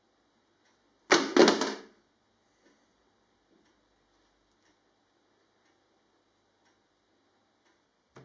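A short, loud rush of noise in three quick pulses about one and a half seconds in, followed by a few faint scattered ticks.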